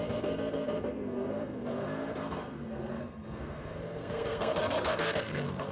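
Car's V8 engine revving, its pitch rising and falling repeatedly, with a louder rough hiss around four and a half seconds in.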